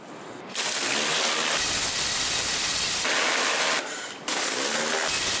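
Kärcher K2 Silent pressure washer spraying through a cyclone jet nozzle: a steady hiss of water with a faint hum underneath. It cuts out shortly after the start and returns about a second later, then drops out again briefly around the middle, as the trigger is let go and pulled again.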